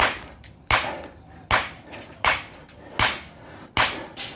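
A small ball-peen hammer striking a quartzite boulder six times at a steady pace, about three-quarters of a second apart. Each blow is a sharp crack with a short ringing tail, chipping small bits off the rock rather than splitting it.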